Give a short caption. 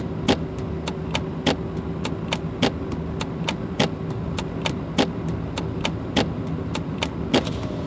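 Car driving, heard from inside the cabin: a steady engine and road hum.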